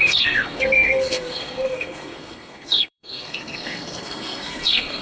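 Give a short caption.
Birds chirping: sharp single chirps and short warbling calls.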